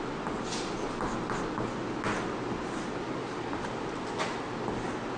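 Chalk tapping and scratching on a chalkboard as a word is written by hand, in short, irregular strokes.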